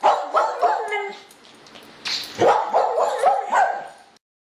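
Barking: two quick runs of several short, sharp barks, the second run starting about two seconds in and cutting off suddenly near the end.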